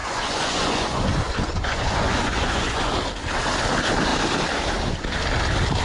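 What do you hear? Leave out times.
Wind rushing over a GoPro's microphone during a fast ski run, mixed with skis scraping through soft snow.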